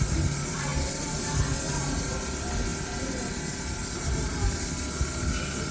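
Oxygen spray airbrush hissing steadily as the compressor-driven wand mists oxygen serum onto the face.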